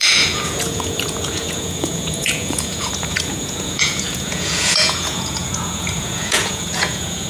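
Metal spoon clinking and scraping against a glass bowl of meatball broth as a bakso meatball is cut and scooped: about six sharp clinks spread out, the first the loudest, with soft chewing between.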